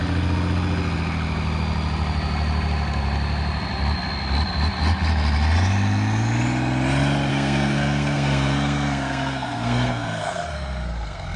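Truck-trial competition truck's diesel engine running at low revs, then revving up about five and a half seconds in and holding there before easing off near the end. A thin high whine falls and rises along with it.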